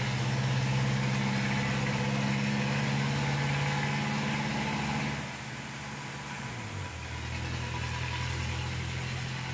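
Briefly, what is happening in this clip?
An engine running steadily with a low hum.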